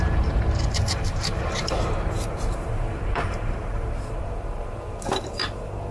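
Carving gouge cutting and scraping into cottonwood bark, with low handling rumble from the hands gripping the piece. Two sharp clicks come in the second half as the tools are set down on the wooden bench.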